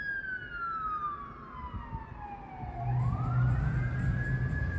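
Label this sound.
siren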